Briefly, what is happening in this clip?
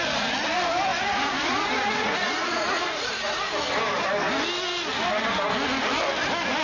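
Several radio-controlled off-road racing buggies running together, their motors repeatedly rising and falling in pitch as they accelerate and slow through the corners, with people talking in the background.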